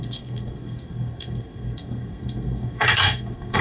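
Small plastic LEGO pieces clicking and tapping as they are handled and pressed together, with a louder plastic clatter a little past three seconds in and another sharp click just before the end.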